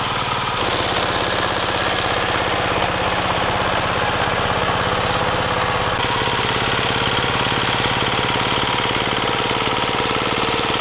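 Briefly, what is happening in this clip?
Yanmar TC14 walking tractor's single-cylinder diesel engine running steadily under load, driving the rear tiller that forms the vegetable beds.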